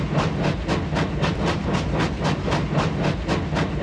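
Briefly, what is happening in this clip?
Steam locomotive chuffing steadily, with three long whistle blasts.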